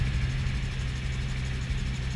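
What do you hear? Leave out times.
Gyroplane's pusher engine and propeller droning steadily in cruise flight.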